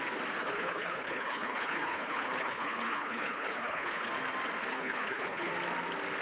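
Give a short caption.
Audience applauding steadily after a show choir's performance.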